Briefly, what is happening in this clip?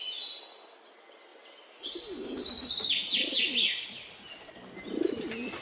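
Caged domestic pigeons cooing.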